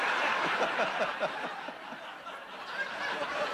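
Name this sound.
audience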